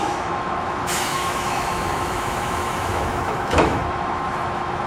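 Inside an Odakyu 1000-series electric train standing at a station: a steady equipment hum, a sudden hiss of compressed air about a second in, and one loud thump near four seconds in, typical of the doors closing.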